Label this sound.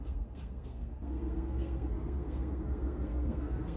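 traffic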